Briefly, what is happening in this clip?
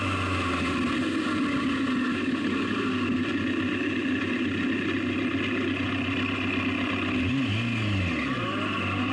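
Suzuki GSX-R sport bike's inline-four engine heard from on board while riding.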